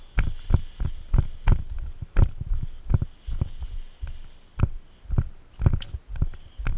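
Footsteps of a person hurrying down a dirt and gravel track, each stride a low thud picked up through a body-worn camera, about three a second, starting about half a second in.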